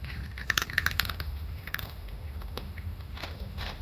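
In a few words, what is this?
cat eating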